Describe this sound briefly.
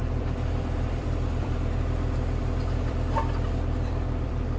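A heavy machine's engine idling steadily at a constant, even pitch.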